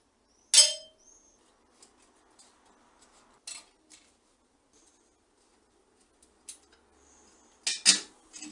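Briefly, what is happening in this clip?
Metal bicycle parts and hand tools clinking and tapping as the Kama folding bicycle's steel fender stays and fittings are handled and fitted. The clinks come scattered and short.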